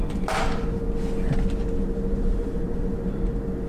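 Handheld camera handling and footsteps on a debris-strewn floor over a steady hum and low rumble, with one sharp knock a little under half a second in and a few faint scuffs after it.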